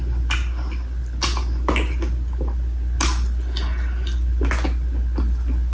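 Close-up eating sounds of someone biting and chewing sauce-coated corn on the cob: about half a dozen sharp, wet mouth clicks and smacks, irregularly spaced, over a steady low hum.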